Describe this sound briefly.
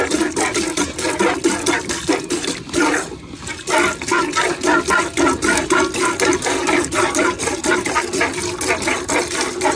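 Milk squirting by hand from a cow's teats into a stainless steel pail: a quick, steady rhythm of hissing squirts hitting the milk.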